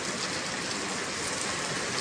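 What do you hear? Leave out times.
Heavy rain hissing and pattering on a wet street.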